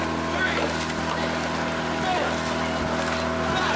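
Coaching launch's outboard motor running steadily at speed, with wind and water noise. A voice calls out faintly twice, about halfway through and near the end.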